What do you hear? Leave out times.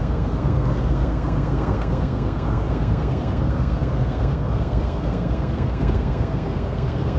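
Steady drone of a Scania K360iB coach's rear-mounted diesel engine with tyre and road noise, heard from the driver's cab while cruising on a motorway.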